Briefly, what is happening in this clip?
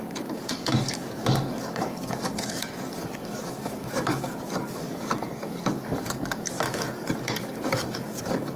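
Screwdriver working at a car stereo's sheet-steel chassis: irregular metal clicks, taps and scrapes, with a few sharper clacks, over a steady hiss.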